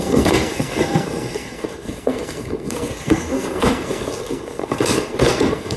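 Scattered knocks, clicks and rustles of gingerbread-house kit boxes and packaging being handled and opened on a table, with a quick cluster of sharp knocks near the end.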